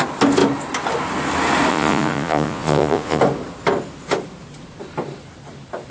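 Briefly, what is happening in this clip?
VW T4 Transporter door lock mechanism being worked by hand into the door's sheet-metal cavity: a series of irregular metallic clicks and knocks as it bumps the panel.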